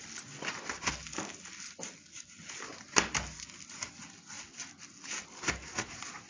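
Gloved hands pressing sushi rice flat through a bamboo rolling mat on a plastic cutting board: crinkly rustling of the gloves and bamboo slats, with about four sharp knocks.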